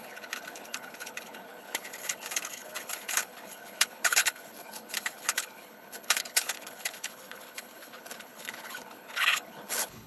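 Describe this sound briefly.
Sheet-steel plates of a handmade flat-pack camping stove clinking and knocking together in irregular sharp clicks as they are taken apart and packed into a fabric carry bag.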